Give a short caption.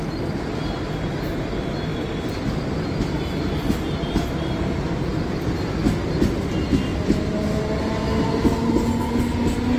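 Mumbai air-conditioned suburban local train pulling out past the platform: a steady rumble of the coaches.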